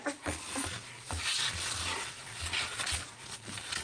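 Soft rustling and scratching with scattered light clicks as a two-week-old Great Swiss Mountain Dog puppy is handled on a weighing scale and squirms.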